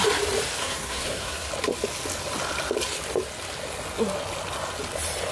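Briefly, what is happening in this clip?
Steady trickle of running water, with scattered short knocks and clicks.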